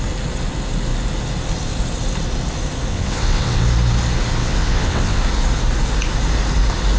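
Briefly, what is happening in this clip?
Hot oil bubbling and sizzling around small pieces of chicken deep-frying in a miniature ceramic pot, over a low steady rumble.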